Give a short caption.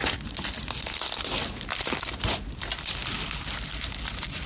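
Pink floam, a slime full of small foam beads, crackling and popping as hands squeeze, fold and stretch it. There is a dense, irregular crinkle throughout.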